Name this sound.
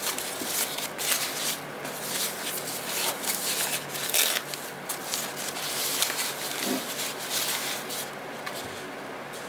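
packing wrap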